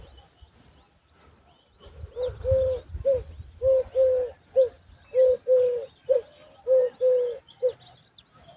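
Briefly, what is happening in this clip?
Common babbler nestlings begging at the nest.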